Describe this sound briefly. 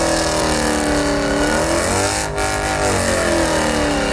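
Pickup truck's engine held at high revs in a burnout, the rear tyres spinning and smoking; the revs rise and fall again and again.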